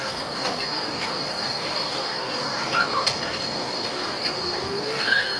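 Steady high-pitched chirring of insects, an even drone, with scattered faint clicks and a couple of brief chirps.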